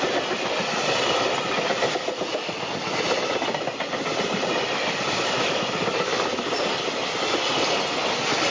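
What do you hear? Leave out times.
Electric-hauled freight container train passing close by at speed.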